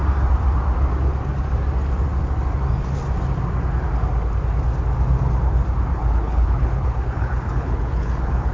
Vyžuonos, Lithuania, soundscape with shooting
a soundscape. distant traffic, close dried grass and some occasional shooting